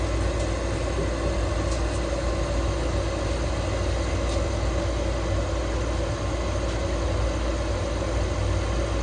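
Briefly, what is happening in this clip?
Steady, unchanging low mechanical hum with a few faint tones above it, from the ICU cage's oxygen, warming and humidifying equipment running.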